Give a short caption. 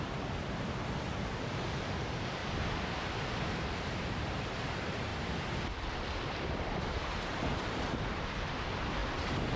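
Whitewater rapids rushing loudly and steadily, with wind and water noise buffeting the action camera's microphone.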